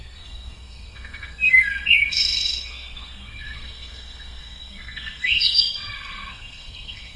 Wood Thrush Dawn Chorus May 4,2008 La Farge, Wisconsin